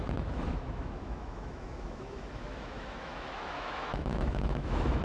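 Twelve-inch (size 10) aerial firework shells bursting in rapid volleys. A cluster of about four sharp bangs comes at the start, then another of about five bangs some four seconds in, with a hiss building between them.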